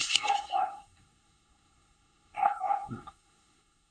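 A small dog barking: two quick short barks at the start and two more about two and a half seconds later, heard through a video-call microphone.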